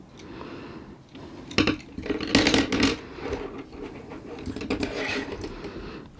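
Wooden Caran d'Ache colored pencils clicking against each other and rubbing as they are handled, with clusters of clatter as they are set down on a wooden desk.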